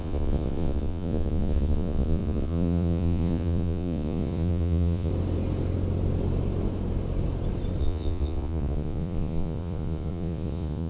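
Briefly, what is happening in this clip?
A carburetted Honda Beat scooter's engine running steadily while riding, with road and wind noise.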